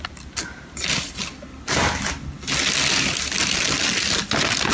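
A plastic sweet packet crinkling as it is handled, after a single sharp knock about two seconds in.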